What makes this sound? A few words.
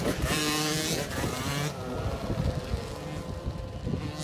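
motocross bike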